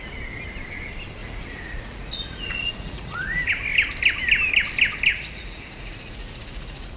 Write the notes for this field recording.
Bird calls from the trees on Nötö in the night, around 23:30, with the sun barely gone down.